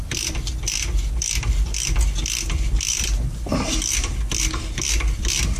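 Socket ratchet wrench clicking in a steady rhythm, about three clicks a second, as it is swung back and forth on a bolt of the rear brake assembly.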